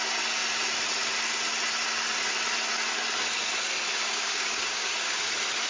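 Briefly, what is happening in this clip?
Handheld electric whisk running steadily as it beats egg whites into foam.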